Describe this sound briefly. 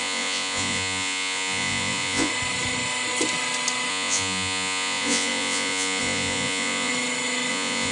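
Hydraulic guillotine running with a steady, high-pitched motor-and-pump whine as its blade cuts down through a D-cell battery.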